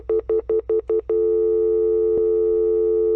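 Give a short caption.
Telephone line.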